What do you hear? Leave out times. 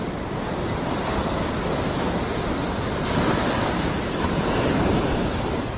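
Ocean surf breaking close by and washing up the sand, a steady rush that swells and fades as each wave comes in.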